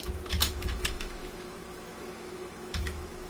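Typing on a computer keyboard: a quick run of keystrokes for about a second, then a pause, then a few more keystrokes near the end.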